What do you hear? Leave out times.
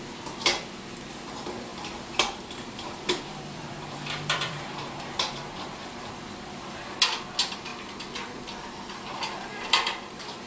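Stainless steel grill grate and perforated metal plate clinking and clattering as they are set down and fitted onto the steel bowl of a tabletop smokeless charcoal grill, about fifteen sharp clinks.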